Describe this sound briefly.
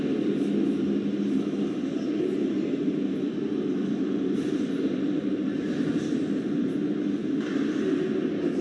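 Steady low rumble of ice-rink background noise, with faint distant voices now and then.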